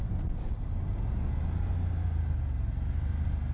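BMW F 750 GS motorcycle's 853 cc parallel-twin engine running steadily at low speed while riding, with no change in pitch.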